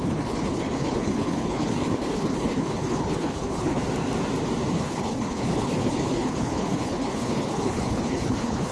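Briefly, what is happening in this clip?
Rushing white water of river rapids and a waterfall: a steady, unbroken wash of water noise.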